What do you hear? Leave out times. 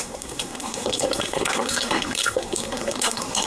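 Close-up chewing of braised pig tail: a steady run of wet clicks and crackles from the mouth, with no pause.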